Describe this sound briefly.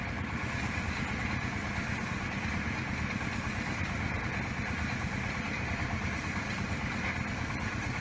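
Engine of a small water-well drilling rig running steadily while the rig drills, with a continuous hiss over it.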